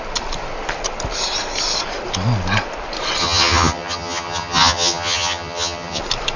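Eating noises from people eating cooked fish by hand off the bones: lip smacks, sucking, and several short bursts of air through the lips, with scattered clicks. A short low hummed 'mm' comes about two seconds in.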